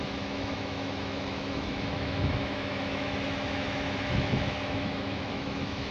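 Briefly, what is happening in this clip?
Steady mechanical hum with several held tones, broken a few times by short low thumps on the microphone.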